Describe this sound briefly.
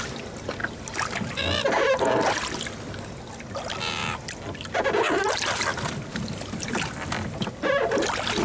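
Gulls calling.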